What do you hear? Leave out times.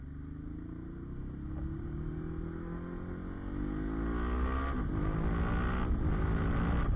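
Motorcycle engine accelerating, its pitch climbing and dropping as it revs.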